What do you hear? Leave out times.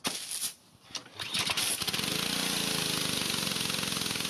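Small Honda engine on a pressure washer starting and running with the pump spraying water.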